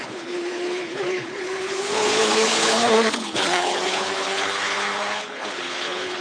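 Holden VE Commodore V8 Supercar's naturally aspirated 5.0-litre V8 at full throttle as the car accelerates past. The note climbs in pitch and loudness, breaks sharply about three and a half seconds in on an upshift, then climbs again and drops near the end as it shifts again and pulls away.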